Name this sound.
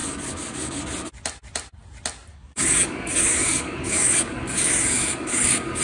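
spray can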